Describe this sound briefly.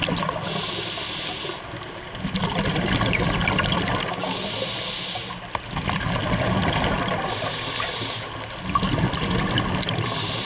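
Scuba regulator breathing underwater.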